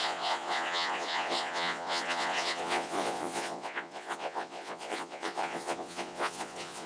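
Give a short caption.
Flour and baking powder sifted through a stainless steel sieve into a glass bowl, a soft shaking hiss broken by a quick run of sharp taps on the sieve.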